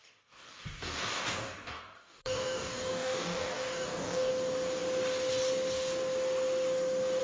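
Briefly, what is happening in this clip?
A hand brush sweeping broken tile and thinset chips into a dustpan, with scratchy scrapes.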